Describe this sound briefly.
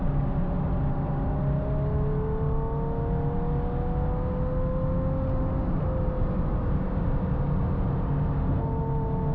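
Ferrari GTC4Lusso's V12 with a Capristo exhaust, driven at part throttle.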